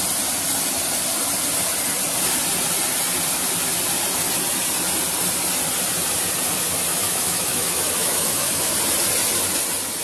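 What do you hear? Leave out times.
Rushing water of a small waterfall and cascading stream, a steady hiss.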